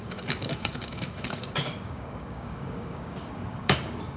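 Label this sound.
spoon stirring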